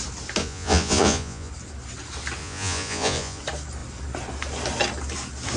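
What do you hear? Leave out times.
Hands handling small items and packaging on a tabletop: scattered light taps, clicks and knocks.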